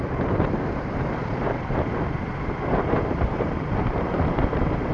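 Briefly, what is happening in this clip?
Wind buffeting the microphone over the engine and road noise of a Suzuki Gixxer SF single-cylinder motorcycle riding through town traffic.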